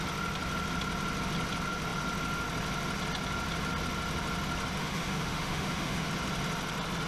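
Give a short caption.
1993 Chevrolet Camaro's LT1 small-block V8 idling steadily while warming up during a coolant air-bleed.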